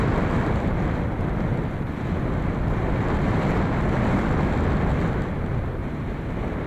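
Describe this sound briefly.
Steady rushing wind noise as air streams past the microphone of a camera mounted under a radio-control glider's wing in flight.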